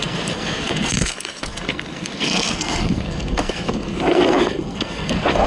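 Wind buffeting the microphone, with rustling and knocks as fish are picked from a gill net and dropped into a bucket of fish. A sharp knock about a second in is the loudest sound.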